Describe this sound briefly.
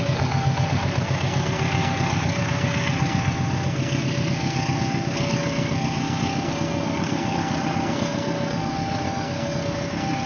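KAI CC 206 diesel-electric locomotive hauling a long-distance passenger train past, its engine drone building as it nears.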